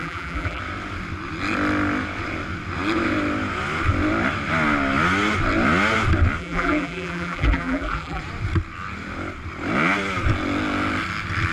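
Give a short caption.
Motocross dirt bike engine running at race speed, its pitch climbing and dropping again and again as the rider works the throttle and gears, with scattered short thuds over the rough dirt.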